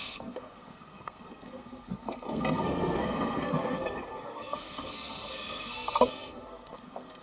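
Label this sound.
scuba regulator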